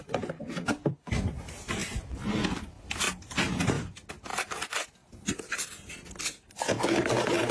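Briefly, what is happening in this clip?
A run of close-up handling sounds: rustles, rubs and scrapes of packaging and plastic storage containers following one another.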